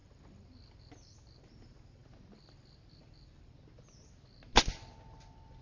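A silenced air rifle fires one shot about four and a half seconds in: a sharp report with a second quick hit right after it, then a brief ringing tone.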